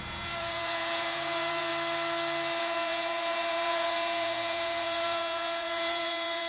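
Handheld router running at a steady high whine, its bit trimming a shallow bevel along the hardboard edge of a tabletop in a climb cut.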